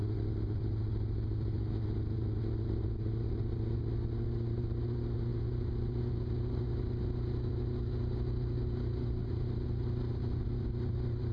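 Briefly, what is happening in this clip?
Motorcycle engine at a steady cruise.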